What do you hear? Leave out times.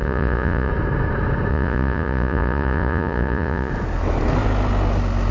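BMW GS boxer-twin motorcycle engine running steadily while riding a gravel road, with wind and tyre noise on the microphone.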